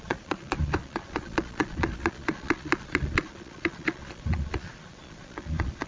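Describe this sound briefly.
Yellow coloured pencil scratching on paper in quick back-and-forth shading strokes, as it fills in a drawn area with colour.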